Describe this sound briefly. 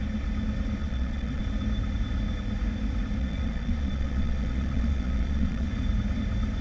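Cessna 152's Lycoming O-235 four-cylinder engine and propeller running at a steady, unchanging power, heard from inside the cabin on final approach to the runway.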